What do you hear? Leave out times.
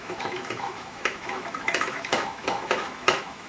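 Rubber-powered multi-prop drive of a balsa model Lancaster bomber running: its red propellers spin off a belt-and-pulley system.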